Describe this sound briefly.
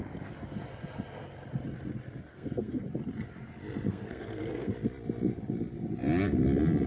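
Dirt bike engines revving up and easing off as the bikes ride past, the pitch rising and falling with each throttle change and gear shift.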